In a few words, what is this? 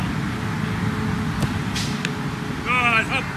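soccer ball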